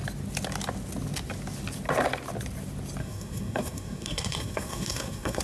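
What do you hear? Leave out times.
A reformed chalk block being broken and crumbled by fingers: a dense, irregular run of dry crunches and crackles as chunks snap off and powdery pieces fall.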